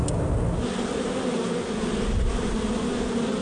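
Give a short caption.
Low road rumble inside a moving car.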